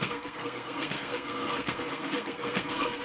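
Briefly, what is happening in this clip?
Miniature ball-top vertical hit-and-miss engine running, belt-driving a gear reduction unit, windmill and pump.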